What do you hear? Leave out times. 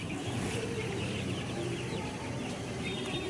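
A crowd of caged chicks and young chickens peeping and clucking: many short, high chirps overlapping, with lower clucking calls mixed in, over a steady background din.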